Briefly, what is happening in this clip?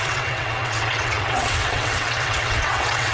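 Macaroni in cheese sauce being stirred with a spatula in a pot: faint, wet stirring sounds with a few small ticks.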